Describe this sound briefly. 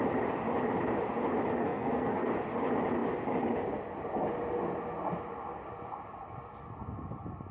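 Taiwan Railways EMU3000 electric express train passing through the station at speed without stopping. It grows louder as it approaches.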